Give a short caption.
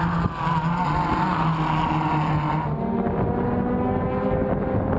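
Suzuki Swift race cars' engines running, heard from trackside with heavy wind rumble on the microphone.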